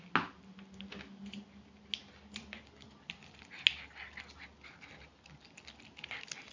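Cat biting and chewing at a plastic-wrapped liver treat stick: scattered short clicks and crinkles of teeth on the wrapper.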